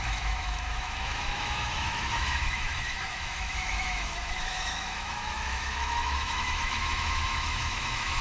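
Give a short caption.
Car engine running steadily over a heavy low rumble.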